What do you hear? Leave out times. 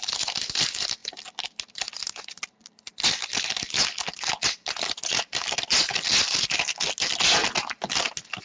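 Foil trading-card pack wrapper crinkling and tearing as it is ripped open by hand.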